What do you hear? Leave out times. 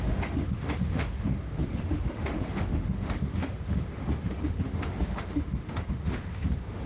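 Passenger coaches of an Indian Railways train rolling past close by, their wheels clattering over the rail joints in a dense, fast clickety-clack over a low rumble.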